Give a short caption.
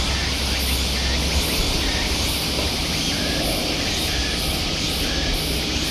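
Outdoor background noise: a steady low rumble under a broad hiss.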